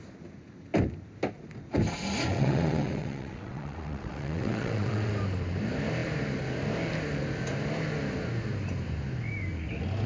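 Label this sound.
car engine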